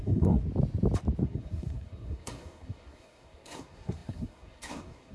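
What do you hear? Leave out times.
A long-handled digging tool chopping into shale.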